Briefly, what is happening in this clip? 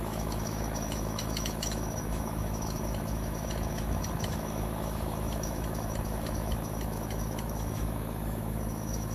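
A motor running steadily, a low even drone with several fixed pitches, with a thin high tone that comes and goes and a few faint ticks over it.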